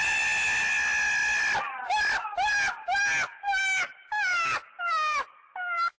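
Donkey braying loudly and close: one long held note, then a run of about seven short, rhythmic hee-haw calls, each sliding down in pitch.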